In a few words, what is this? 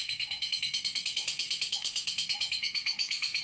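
lovebird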